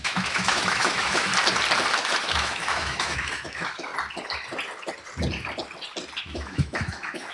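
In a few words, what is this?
applause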